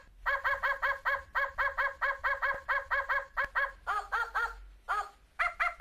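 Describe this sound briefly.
A puppet character's high-pitched babbling voice.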